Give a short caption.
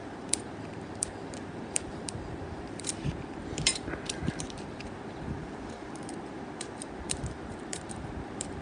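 Lock pick and tension wrench working the pins inside a Blossom 50mm padlock: small metallic clicks and scrapes at an irregular pace.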